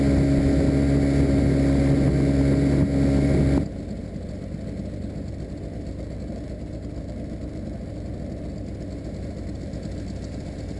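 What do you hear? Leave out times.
A small boat's outboard motor running steadily under way, a hum of several held tones over water and wind noise.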